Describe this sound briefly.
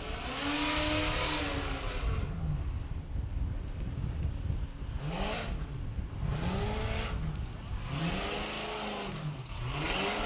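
Formula Offroad unlimited-class hill-climb buggy's engine revving hard in repeated surges, the revs swinging up and down.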